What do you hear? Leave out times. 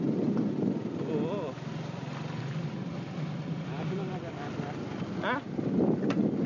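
Rumbling wind and handling noise on a handheld phone microphone, loud and uneven.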